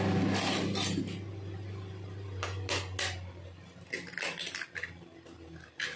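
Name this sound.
plastic packet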